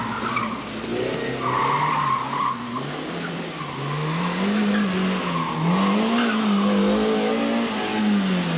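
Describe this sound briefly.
Toyota Starlet hatchback's engine revving hard, its pitch climbing and dropping again and again as the car is flung between cones, with several short bursts of tyre squeal in the turns.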